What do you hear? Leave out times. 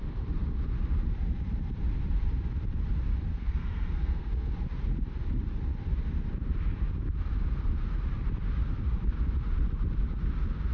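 A car driving: steady, low rumble of road and wind noise on the moving vehicle.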